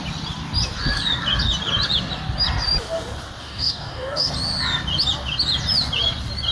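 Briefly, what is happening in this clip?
Small birds chirping busily, many short high calls in quick overlapping runs, with a low rumble underneath.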